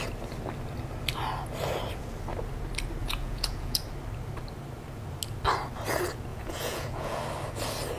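Close-up mouth sounds of a person biting and chewing soft braised pork: wet chewing with scattered sharp little clicks and lip smacks, which break off abruptly near the end.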